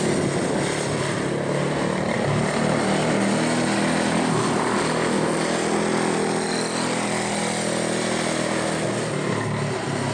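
Quarter midget race car's small single-cylinder engine running on a slow lap, its buzzy note rising and falling a little as the car goes around.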